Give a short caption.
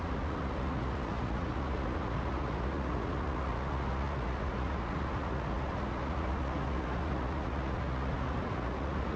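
Steady road noise of a car driving: tyre and running noise.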